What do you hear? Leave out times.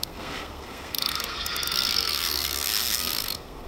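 Spinning reel on a feeder rod being cranked in three spells, its gears whirring as line is wound in on a hooked fish that is coming in easily.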